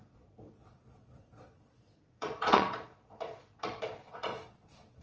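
Handling noise from the metal coffee roaster being shifted on a cloth towel: quiet at first, then a loud scuff about two and a half seconds in, followed by a run of shorter scrapes and rustles.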